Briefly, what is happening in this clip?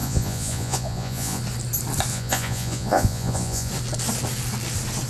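Newborn Newfoundland puppies nursing, giving several short, faint whimpers and squeaks among small clicks, over a steady low hum.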